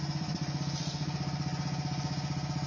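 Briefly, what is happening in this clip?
HighTop HT10 mini excavator's engine running steadily at a constant speed while the machine digs.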